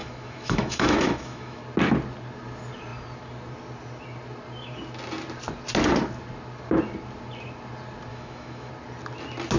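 Sharp knocks of a mallet striking a pricking iron to punch stitching holes through leather. The knocks come a few at a time in three bursts, several seconds apart.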